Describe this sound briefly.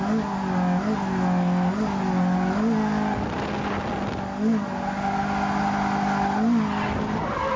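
A drift car's engine revving hard, its pitch rising and dipping repeatedly with the throttle.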